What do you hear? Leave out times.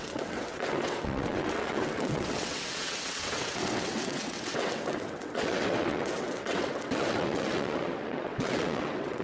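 New Year's fireworks going off in a dense barrage: many bangs and crackles overlapping without a break, with rockets rising and bursting.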